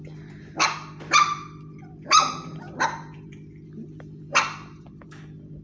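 Puppies yapping: five short, high-pitched barks at irregular intervals, over a steady low hum.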